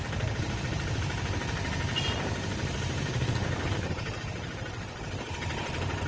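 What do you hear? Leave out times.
A vehicle engine running steadily, with a low rumble and a continuous hiss over it.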